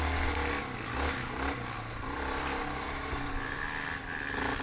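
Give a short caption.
Single-cylinder off-road engine of a quad or dirt bike, heard from on board, revving up and down as it is ridden hard along a dirt trail.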